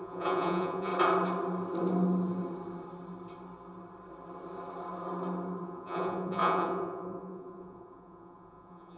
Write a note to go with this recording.
The Tancarville bridge, recorded with contact microphones. This is the inside life of this bridge, and especially the two huge cables which prop the bridge structure.